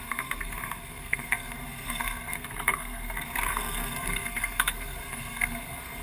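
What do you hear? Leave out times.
Steady rush of wind over a wing-mounted camera on a soaring tandem hang glider, buffeting the microphone, with no engine.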